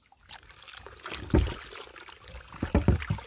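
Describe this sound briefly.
Water pouring from a pipe into a plastic basin, splashing as hands rub and turn star fruit in the water.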